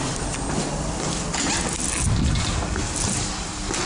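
Irregular footsteps and small knocks on a tiled stairwell landing, with a louder dull thump a little past halfway.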